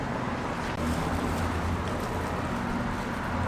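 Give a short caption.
Steady street background noise with passing traffic, and a few light clicks and taps over it.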